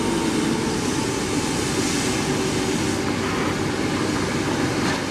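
Jet engines of an Airbus A330 freighter running as it moves along the runway: a steady, loud noise with a low hum.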